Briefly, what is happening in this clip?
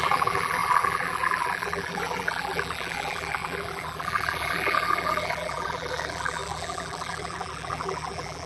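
Swaraj 744 FE tractor's three-cylinder diesel engine running steadily under load while its rotavator churns through flooded paddy mud.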